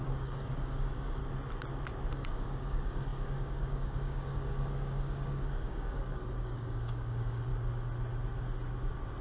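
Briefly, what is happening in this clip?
Cabin sound of a stock 63 hp Ford Festiva with a manual gearbox towing a trailer down a steep grade: a steady engine drone that steps up and down in pitch a few times, over tyre and road noise. A few short sharp clicks sound through the cabin.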